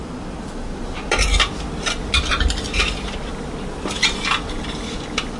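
Steel spoon clinking and scraping against a steel plate and a metal saucepan as chopped lemongrass is spooned into boiling water: a run of short, uneven clinks starting about a second in and ending near the end.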